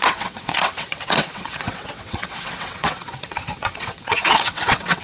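A cardboard trading-card booster box being opened by hand: a few sharp snaps and clicks of the cardboard lid and flaps with light rustling, then a quick cluster of snaps near the end.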